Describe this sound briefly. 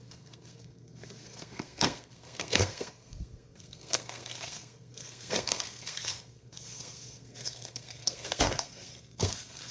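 Plastic cling wrap being pulled off its roll and stretched over a glass bowl, crinkling and crackling irregularly, with several louder crackles.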